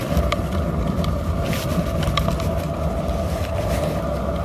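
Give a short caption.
Kick scooter's small hard wheels rolling over asphalt: a steady drone over a low rumble, with scattered sharp clicks and ticks as the wheels run over bumps in the pavement.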